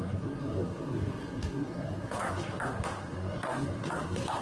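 Table tennis rally: the ball clicking sharply off the paddles and the table, a single hit a little over one and a half seconds in, then a quick run of hits several times a second from about two seconds in.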